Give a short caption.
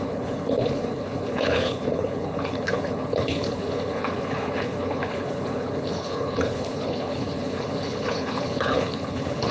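A metal spatula scraping and clinking against a wok as food is stirred and turned, in irregular strokes over a steady hiss.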